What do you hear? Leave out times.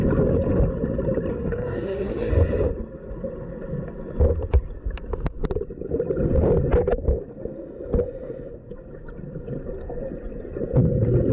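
A scuba diver's regulator breathing underwater.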